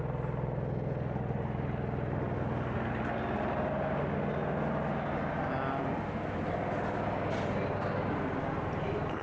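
An old TITAN traction freight elevator, said to be about a century old, running: a steady low hum from its electric hoist machine as the open car travels between floors, with a short sharp noise near the end.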